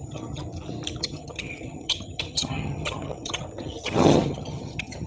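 People chewing fried fish, with irregular wet mouth clicks and smacks. A louder breathy rush comes about four seconds in.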